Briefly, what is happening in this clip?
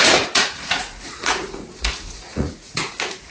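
Paper flour bag rustling and crinkling as it is handled and tipped over a stainless steel mixing bowl.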